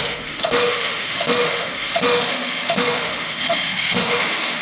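20-ton hydraulic bottle jack on a shop press, its handle pumped with a sharp click about every three-quarters of a second, as the press pushes a bearing out of a generator part.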